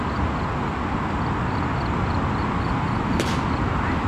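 A pitched baseball popping once into the catcher's leather mitt, a single sharp crack about three and a half seconds in, over steady outdoor background noise.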